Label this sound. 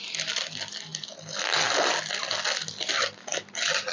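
plastic packaging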